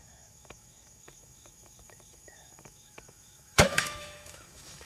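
Crossbow shot: one sudden loud crack of the release nearly four seconds in, with a second, smaller crack a moment later and a short fading tail. Before it, only faint chirping insects.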